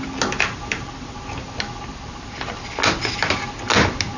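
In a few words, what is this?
model train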